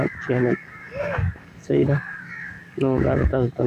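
A man speaking in short phrases, with one short bird call about a second in during a pause.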